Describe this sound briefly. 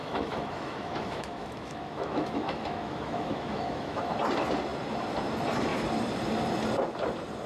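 Heisei Chikuho Railway 400-series diesel railcar approaching and pulling into a station, growing steadily louder.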